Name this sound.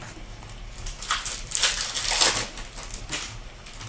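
trading cards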